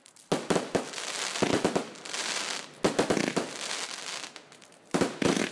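Multi-shot firework cake firing a barrage: sharp bangs in quick clusters, a few groups of two or three within a second, with a dense crackle of bursting stars filling the gaps between them.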